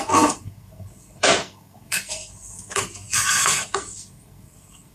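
Kitchen knife knocking on a wooden cutting board half a dozen times at an uneven pace while a green chili is cut, with a short scraping sweep across the board a little after three seconds in.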